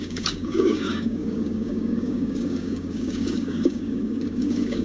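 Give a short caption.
A car's steady engine and road rumble heard inside the cabin while driving, with scattered knocks and clicks.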